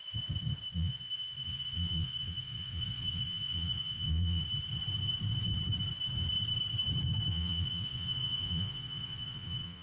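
Altar bell rung at the elevation of the chalice during the consecration. It gives one high, steady ringing tone with overtones, held for about eleven seconds and fading out near the end, over a low, uneven rumble of church room noise.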